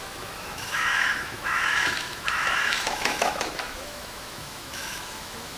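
A crow cawing three times, about a second apart, followed by a brief patch of sharp crackling clicks.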